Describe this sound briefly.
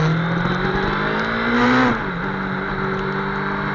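Rally car engine at full pace, heard from onboard.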